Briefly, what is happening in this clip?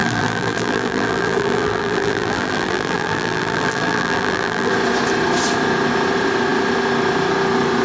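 Steady hum of running shop machinery, with several steady whining tones that hold unchanged throughout.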